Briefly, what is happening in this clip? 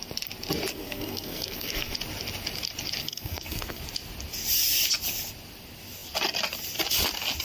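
Small pet parrot nibbling and tugging at a hoodie drawstring and its metal tip close to the microphone: a steady run of small crackly clicks.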